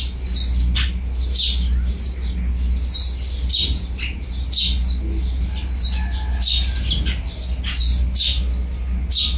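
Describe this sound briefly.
Eurasian tree sparrows chirping.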